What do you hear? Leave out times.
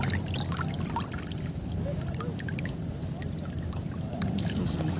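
Shallow seawater lapping and trickling around someone wading, with small scattered splashes.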